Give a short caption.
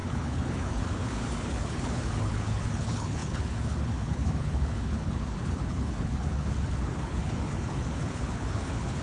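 A cardboard box being handled, with a few sharp clicks and rustles, over a steady low outdoor rumble.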